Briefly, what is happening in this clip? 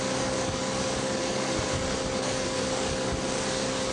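Motorboat engine running at a steady towing speed, heard from on board, with a loud constant rush of wind and water over it.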